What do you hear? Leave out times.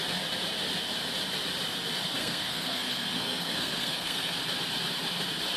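Band sawmill running, its band blade cutting lengthwise through a log with a steady hissing whine.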